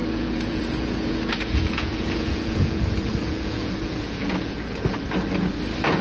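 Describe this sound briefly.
CAT 311F excavator's diesel engine running steadily while its hydraulic grapple saw works through brush, with sharp cracks of branches snapping again and again.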